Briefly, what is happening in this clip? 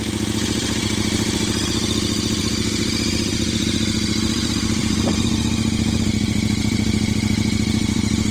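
KTM 1290 Super Adventure's 1301 cc V-twin running through an HP Corse aftermarket silencer.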